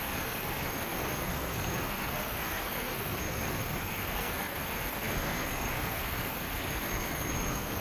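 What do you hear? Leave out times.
Steady, loud hiss and roar of hose-fed compressed-air spraying equipment working on steel girders, with a constant high whine above it.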